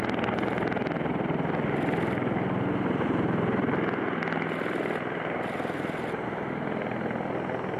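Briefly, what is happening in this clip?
CV-22 Osprey tiltrotor's twin proprotors and turboshaft engines, first as a steady pitched drone as it approaches.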